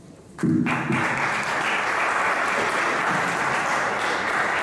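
Audience applauding, breaking out suddenly just under a second in and carrying on steadily.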